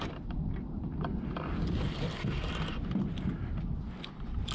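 A spinning fishing reel being worked against a heavy fish on a bent rod, in stretches of whirring hiss with a few sharp clicks, over wind rumbling on the microphone.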